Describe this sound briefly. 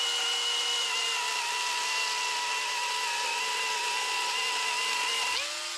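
Cordless electric chainsaw cutting through a log.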